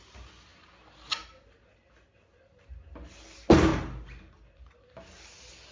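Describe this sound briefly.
Metal scraper drawn in repeated strokes along a snowboard base, scraping off leftover old wax.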